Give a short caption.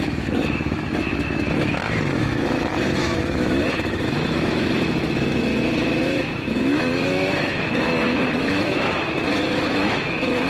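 Dirt bike engine running as the bike rides along a dirt trail, its pitch rising and falling with the throttle, heard close from a helmet-mounted camera.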